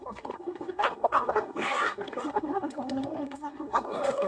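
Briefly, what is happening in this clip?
A large flock of free-range chickens clucking and calling.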